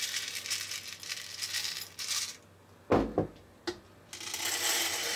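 Dried popcorn kernels poured from a quarter-cup measure into the kettle of a kettle popcorn popper, making a dense rattle of many small hard clicks for about three seconds. A single knock follows, then a second, shorter stretch of rattling near the end.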